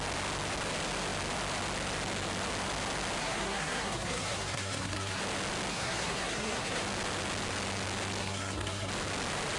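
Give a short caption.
Legal Eagle ultralight's engine and propeller running steadily in flight: a loud, close engine drone under a heavy rush of noise, with a low hum that wavers slightly.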